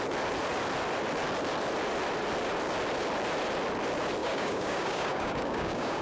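Loud, steady rush of wind across the camera's microphone, from the airflow of a paraglider in flight.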